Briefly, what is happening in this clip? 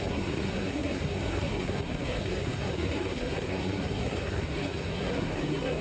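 Harley-Davidson V-twin motorcycle engine running steadily at cruising speed, heard close to the bike, with continuous road and wind noise.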